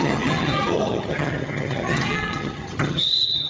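Basketball being dribbled on a gym floor among voices, then a referee's whistle blows as one steady shrill tone for about half a second near the end.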